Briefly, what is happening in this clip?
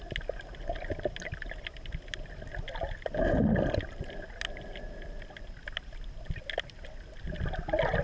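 Underwater sound heard through a GoPro Hero 3's waterproof housing while snorkeling: muffled water moving around the camera with scattered faint clicks.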